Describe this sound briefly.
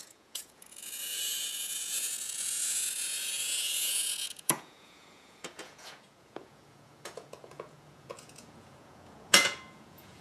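A glass cutter scoring a pane of antique glass along a straightedge.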